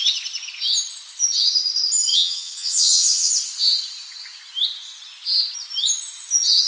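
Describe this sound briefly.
Birds chirping and singing: many short, high chirps and quick trills overlapping.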